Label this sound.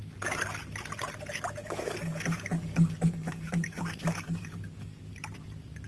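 water splashing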